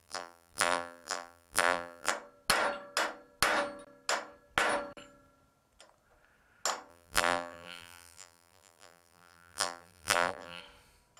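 A hammer strikes a steel rivet set on a bench anvil to cold-head a brad rivet: a quick, even run of about ten ringing metal blows, a pause, then a few more spaced blows. The anvil's mounting bolt is loose, and the work seems to bounce a little under the blows.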